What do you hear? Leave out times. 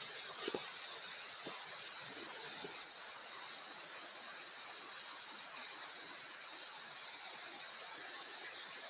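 A dense, steady, high-pitched chorus of night insects in tropical forest.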